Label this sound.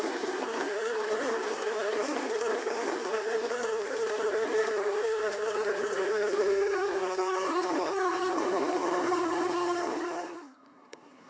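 RC plane motor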